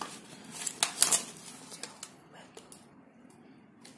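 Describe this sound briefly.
Paper rustling and crinkling in short, irregular bursts as small pieces of coloured paper and newspaper are handled and pressed onto a glued drawing sheet.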